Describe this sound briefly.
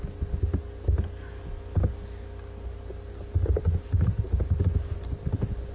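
Computer keyboard being typed on.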